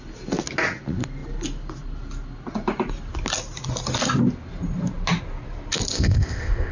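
Handling noise: scattered irregular clicks, knocks and rustles, with the loudest, a low thump and rustle, about five and a half seconds in.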